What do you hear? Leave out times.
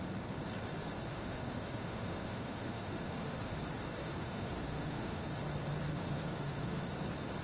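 Crickets trilling in a steady, continuous high-pitched chorus.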